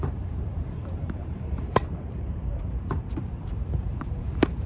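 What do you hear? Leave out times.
Tennis racket striking the ball on forehand shots.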